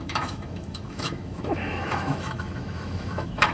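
Hand-fitted exhaust hardware handled on the exhaust flange: a few sharp metal clicks and light scrapes as a spring and bolt are worked into the joint between the catalytic converter and the exhaust pipe.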